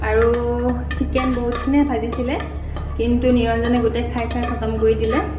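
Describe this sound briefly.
Slotted metal spatula scraping and clicking against a wok as stir-fried vegetables are scooped out onto a plate. Held pitched tones that slide up and down are heard along with the scrapes.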